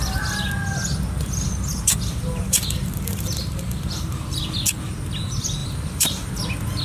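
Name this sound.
lighter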